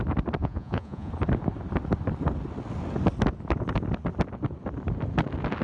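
Wind buffeting the microphone over the steady rumble of skateboard wheels rolling on rough asphalt. Irregular sharp clicks come as the wheels pass over cracks and grit.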